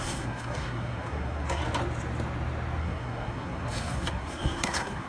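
A few short rustles and scrapes as fried pies are set down with metal tongs onto greaseproof paper on a plate, over a steady low hum.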